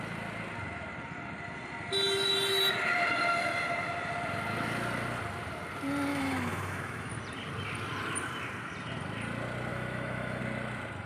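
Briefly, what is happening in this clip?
Street traffic heard from a moving motorbike: steady engine and road noise.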